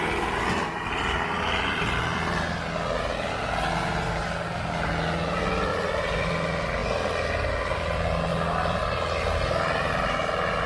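Two farm tractors' diesel engines running hard under heavy load as they pull against each other in a tug-of-war, a steady loud din throughout.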